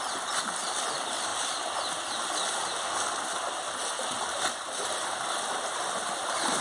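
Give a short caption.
Water splashing steadily in a concrete bathing tank as an elephant rolls in it and a man throws water over her, with a stream of water pouring in.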